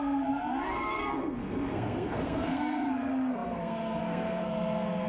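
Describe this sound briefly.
FPV racing quadcopter's brushless motors whining, heard through the onboard camera.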